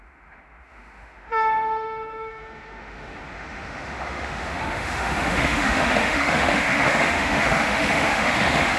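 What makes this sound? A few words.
train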